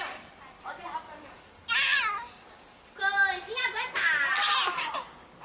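A baby cooing and squealing in several short, very high-pitched vocalisations, the longest about four seconds in, with laughing sounds.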